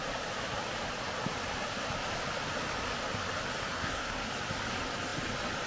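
A small forest stream running over stones: a steady, even rushing hiss, with a few faint ticks.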